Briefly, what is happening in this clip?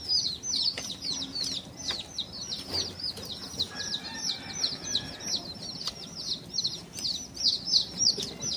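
Small birds chirping without pause.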